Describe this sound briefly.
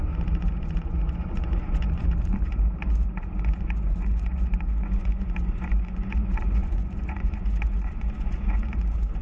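Heavy wind rush and buffeting on the microphone of a handlebar-mounted camera on a mountain bike descending at speed, a deep steady rumble. Under it runs a steady hum from the bike's all-terrain tyres rolling on asphalt.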